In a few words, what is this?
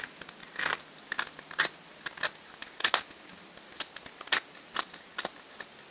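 cat chewing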